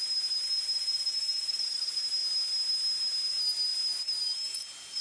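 Electric random orbit sander running with a cotton towel under its pad, used as a polisher to buff wax on a wooden tabletop: a steady high-pitched whine with hiss, dipping briefly about five seconds in.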